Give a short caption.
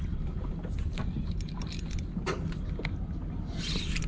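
Light clicking of a Shimano Stradic 1000HG spinning reel being wound while a micro jig is worked, over a steady low rumble of wind on the microphone.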